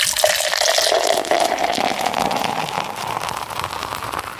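Beer pouring into a glass with a dense fizzing crackle. The pouring tone rises slightly as the glass fills, and the sound fades toward the end.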